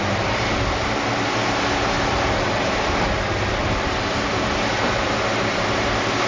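Liebherr R962 Litronic hydraulic excavator's diesel engine running steadily and loudly as the machine works, swinging its bucket over a dump truck.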